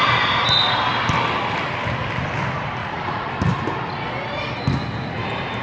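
Volleyball served overhand: a sharp smack of hand on ball about three seconds in, and another ball impact about a second later. Both sound over the steady, echoing din of voices in a large hall.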